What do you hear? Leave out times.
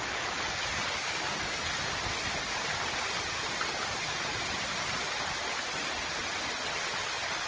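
Water-wall fountain: sheets of water falling down a stone-faced wall and splashing into a shallow basin, a steady rush.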